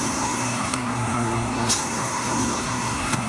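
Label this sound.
vacuum pump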